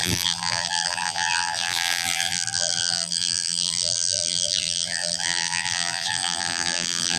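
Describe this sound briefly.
Small birds chirping throughout and a rooster crowing.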